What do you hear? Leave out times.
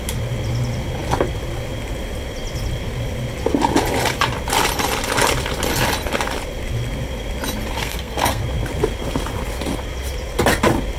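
Plastic wrapping rustling and crinkling in short bursts, with scattered clicks and light knocks of plastic and metal stand parts handled in a cardboard box.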